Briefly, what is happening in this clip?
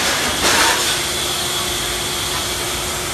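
Steady roar and hiss of commercial kitchen equipment around a salamander broiler.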